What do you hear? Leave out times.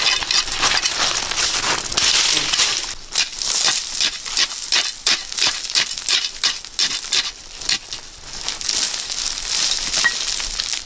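Loose, gravelly red soil being dug with a hand tool and scraped and scooped by hand: a dense, gritty crunching and crackling of soil and small stones, with no steady rhythm.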